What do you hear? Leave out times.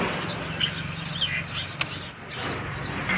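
Small birds chirping now and then over a steady low hum of outdoor ambience.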